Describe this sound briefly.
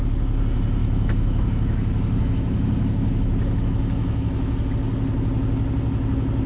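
Cummins ISX15 inline-six diesel of a 2014 Peterbilt 389 truck running steadily.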